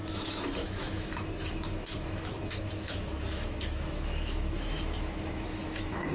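Eating by hand: scattered small wet clicks of chewing and lip smacking, with fingers picking pork leg and rice off plastic plates, and one short louder noise near the end.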